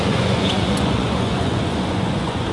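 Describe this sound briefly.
Steady road traffic noise from passing cars.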